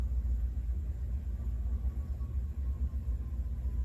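Low steady background hum, with no distinct sounds: room tone.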